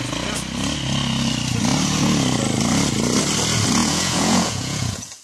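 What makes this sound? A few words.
dirt bike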